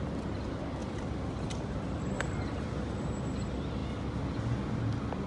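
Steady city road traffic noise: cars running along the road beside the sidewalk, a continuous low rumble.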